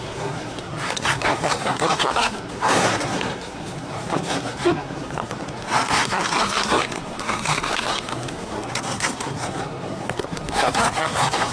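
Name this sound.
bread knife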